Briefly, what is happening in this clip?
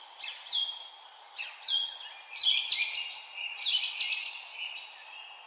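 Chorus of forest songbirds singing and chirping in many short, overlapping phrases, over a steady background hiss.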